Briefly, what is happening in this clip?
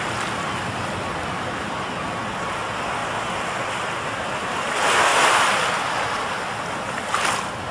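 Sea waves washing onto a shore in a steady rush of surf, with wind.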